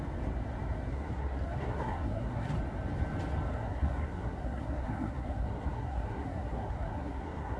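Train running: a steady low noise at an even level throughout.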